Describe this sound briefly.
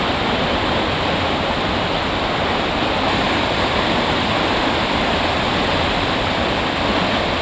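A river in full flood rushing past: a steady, even rush of turbulent floodwater.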